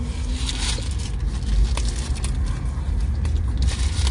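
Eating a fried chicken sandwich: bites, chewing and rustling of paper food wrappers, over a steady low hum inside a car.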